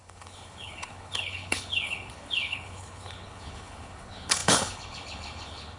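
A homemade PVC pipe recurve bow is shot once, about four seconds in: a single sharp snap of the paracord string as the arrow is loosed.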